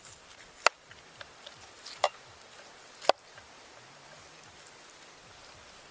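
A large knife scoring raw pig ears on a wooden board: three sharp knocks of the blade striking the board, roughly a second apart, with a few faint cutting ticks between.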